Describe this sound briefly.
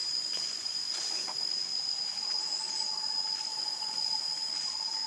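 Insects droning with one steady high-pitched tone, a fainter hiss above it.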